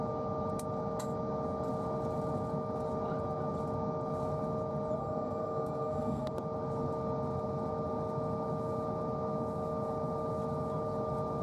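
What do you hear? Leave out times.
Bombardier CRJ900 taxiing, heard inside the cabin: its tail-mounted General Electric CF34 turbofans whine steadily at idle, three even tones over a steady rumble.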